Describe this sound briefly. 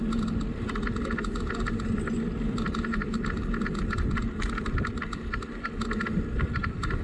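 A bicycle being ridden, heard from the bike itself.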